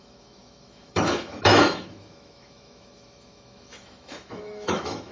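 Knocks and taps of an EV charger's mounting bracket being handled and set against a wall: two knocks near the start, two louder ones about a second in, the second the loudest, then a cluster of lighter taps near the end.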